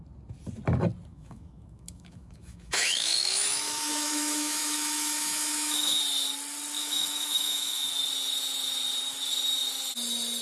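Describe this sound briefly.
A few metal clinks and knocks as pliers are clamped onto a steel wheel stud.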